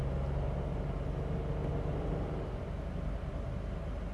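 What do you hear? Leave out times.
Cabin sound of a 2018 Mitsubishi Space Star 1.2's three-cylinder engine and tyres at high Autobahn speed: a steady drone.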